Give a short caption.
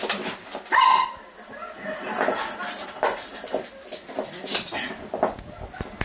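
A dog making short, high cries that sound like a cat's meow.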